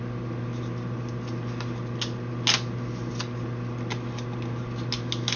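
Handling noise from a plastic model airplane and a crumpled strip of peeled-off Gorilla Tape: scattered soft rustles and small clicks, one sharper about two and a half seconds in and a few close together near the end. A steady low hum runs underneath.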